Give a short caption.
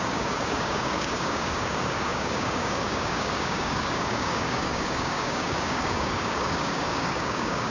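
Water of a shallow rocky stream rushing and splashing over stones, a steady noise.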